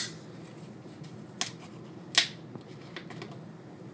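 A plastic Diet Coke bottle being picked up and handled before pouring: a short hiss at the start, then two sharp clicks, the second the louder.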